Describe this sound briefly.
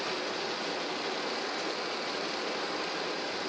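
Steady machinery noise of a running biscuit production line, its conveyors and plant machinery making an even, unbroken hiss with a faint high whine.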